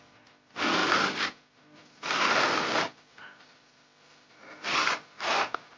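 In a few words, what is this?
plastering tool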